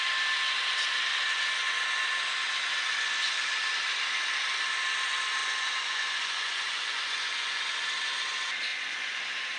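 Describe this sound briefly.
Model diesel locomotives running on a layout's track, a steady whirring hum of motors and wheels with faint whining tones.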